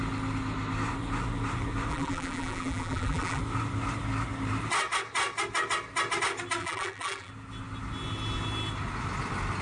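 Hino AK1J bus diesel engine idling steadily. About halfway through, a rapid run of about a dozen short, loud, sharp blasts lasts just over two seconds, then the idle carries on.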